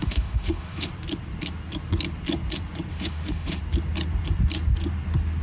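A rapid run of light, sharp clicks, about three a second, over a low steady hum that grows louder about three and a half seconds in.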